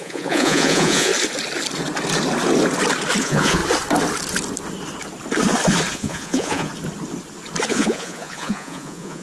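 A big hooked bowfin thrashing at the surface beside a boat, splashing water in uneven bursts, with a few sharp knocks in the middle.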